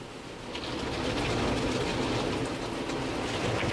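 Spinning side brush of a Ryko Softgloss XS soft-touch car wash slapping its strips against the car's windows and body, heard from inside the car over the spray of water. It builds over the first second or so as the brush arrives, then keeps up a fast, uneven patter.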